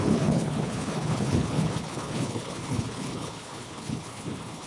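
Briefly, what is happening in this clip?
Thunderstorm.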